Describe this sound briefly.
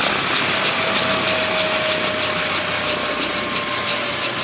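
Bell 204B helicopter's Lycoming T53 turboshaft spooling down after shutdown: a high turbine whine falling steadily in pitch over a steady rush of engine and rotor noise, with the main rotor still turning.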